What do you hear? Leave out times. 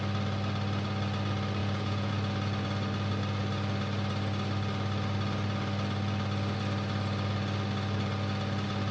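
Super 8 film projector running: a steady, unchanging motor and fan hum.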